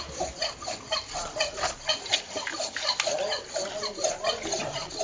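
Saw cutting through an elephant's ivory tusk in quick, even back-and-forth strokes, metal scraping on ivory as water is poured on the cut.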